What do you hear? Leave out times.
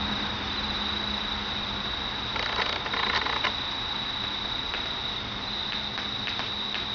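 Crickets trilling, one steady high-pitched tone without a break, over a low hiss.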